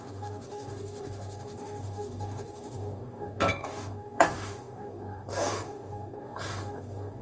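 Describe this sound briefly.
Kitchen utensils at work on toasted flour: a wooden spatula scraping and tapping against a frying pan and a metal mesh sieve, with scattered clicks and scrapes.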